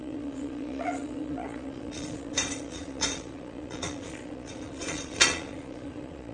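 Black pug puppy gives two brief faint whimpers, then a string of sharp clicks and clinks as it noses an empty stainless steel bowl on a tiled floor. The loudest clink comes about five and a half seconds in.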